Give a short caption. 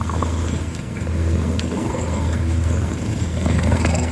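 Domestic cat purring, the low rumble swelling and easing in breath-length cycles.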